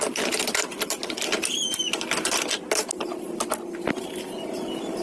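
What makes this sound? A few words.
wooden sticks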